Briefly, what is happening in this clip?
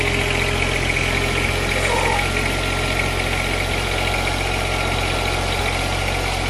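John Deere 2305 compact tractor's three-cylinder diesel engine running steadily.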